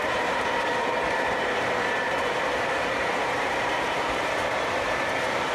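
Model trains running on the layout's track: a steady rolling rumble of wheels on rail with a faint, even whine from the locomotive motors.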